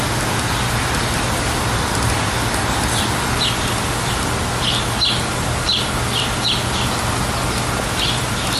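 Outdoor ambience: a steady hiss with a low hum underneath, and from about a third of the way in, a dozen or so short high chirps, irregularly spaced and some in pairs.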